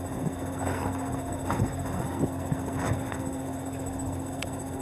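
A boy chewing food close to the microphone: a few soft, irregular mouth sounds over a steady low hum, with one sharp click about four and a half seconds in.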